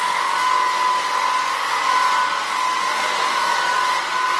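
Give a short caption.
Cecotec Conga Popstar 4070 cordless stick vacuum running in eco mode, a steady motor whine.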